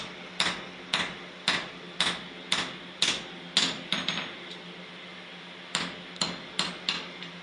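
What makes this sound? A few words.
power hammer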